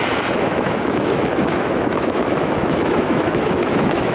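Many fireworks going off at once, a steady dense rumble of overlapping bangs with a few sharp crackles on top.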